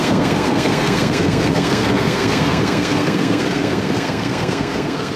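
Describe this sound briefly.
Wheel and carriage noise of a steam-hauled passenger train on the move, heard from inside a carriage.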